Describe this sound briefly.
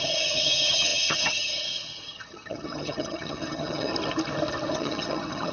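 A scuba diver's regulator underwater.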